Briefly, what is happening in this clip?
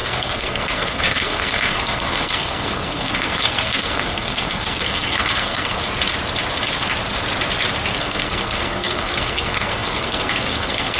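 Heavy rain falling: a steady, dense patter of countless drops, mostly high-pitched.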